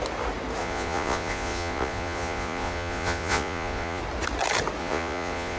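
Small wood pieces clicking and scraping as they are handled inside the firebox of a small steel camping wood stove, with a short burst of louder clicks about three-quarters of the way in.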